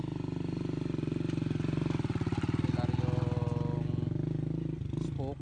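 A steady engine drone running close by, swelling in the middle and easing off near the end, with brief voices over it.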